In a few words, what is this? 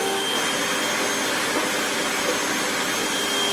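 vacuum cleaner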